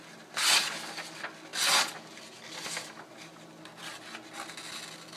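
A freshly sharpened knife blade slicing through a sheet of paper. There are two short slices about a second apart, then a fainter one, then lighter scraping of blade on paper. The blade cuts cleanly through the sheet, the sign of a sharp edge.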